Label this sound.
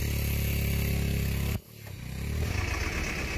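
truck engine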